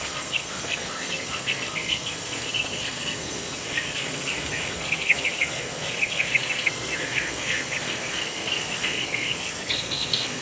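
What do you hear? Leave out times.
Small birds chirping and twittering in quick repeated notes over a steady hiss.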